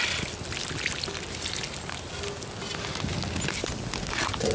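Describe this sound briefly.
Hot oil sizzling in a frying pan around breaded grouse cutlets.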